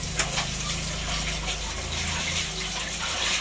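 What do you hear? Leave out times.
Pieces of boiled marlin meat frying in oil in a pan, a steady sizzle with a few sharp clicks of a utensil against the pan.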